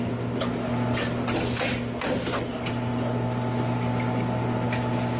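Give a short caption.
Shanklin A26A automatic shrink-film L-sealer running.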